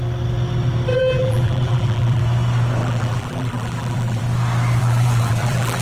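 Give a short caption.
Schindler hydraulic elevator.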